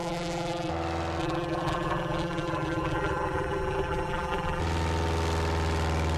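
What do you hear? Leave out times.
Engine and propeller of a vintage pusher biplane in flight, a steady droning note.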